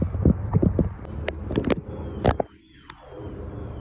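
Handling noise from a phone: a quick run of sharp clicks and knocks from fingers on the handset close to its microphone, with a brief drop-out near the end of the run, over a steady low background rumble.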